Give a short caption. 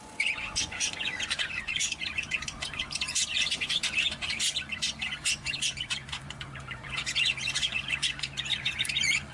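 A flock of budgerigars chattering, with many quick high chirps and squawks overlapping.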